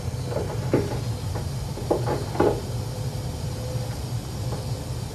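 Rheem Stellar 330 gas storage hot water system kettling while heating: a low steady rumble with a few short, irregular pops. Kettling is the sign of broken-down sacrificial anode sediment on the tank bottom, meaning the system is overdue for a major service with anode replacement and a tank flush.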